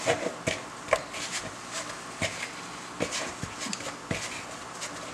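Hands kneading soft flour dough in a plastic mixing bowl: irregular soft knocks and slaps as the dough is pressed and turned against the bowl.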